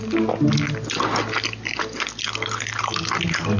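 Close-miked crisp crunching and chewing of breaded fried chicken nuggets coated in cheese sauce, a rapid run of short crackling bites and chews.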